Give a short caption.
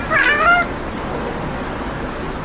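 Maine Coon cat giving short chirping meows at birds overhead.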